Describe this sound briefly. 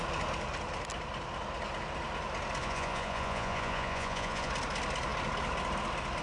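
Class 35 Hymek diesel-hydraulic locomotive's Maybach V16 engine running loud and steady under power as it hauls a train of coaches slowly forward.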